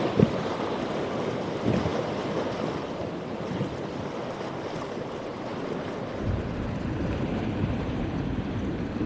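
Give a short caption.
Breaking surf and wind buffeting the microphone, with a center-console boat's outboard engines running through the waves, and a few short thumps along the way.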